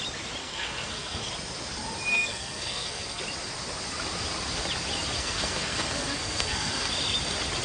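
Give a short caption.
Rainforest ambience: a steady high insect drone with scattered bird calls, over a wash of running water that grows gradually louder.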